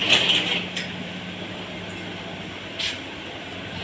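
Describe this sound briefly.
Machinery running in a fan-motor winding workshop.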